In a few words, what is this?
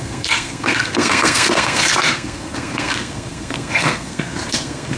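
fried chicken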